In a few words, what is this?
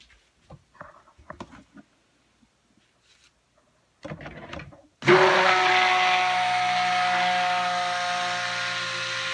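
stick blender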